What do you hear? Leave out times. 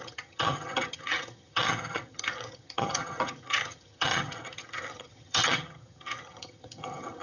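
A 1961 Harley-Davidson XLCH Sportster engine being turned over by hand with a ratchet wrench.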